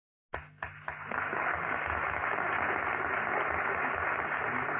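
Studio audience applauding on an old, muffled radio broadcast recording: a few separate claps at first, then a steady round of clapping, with a low hum underneath.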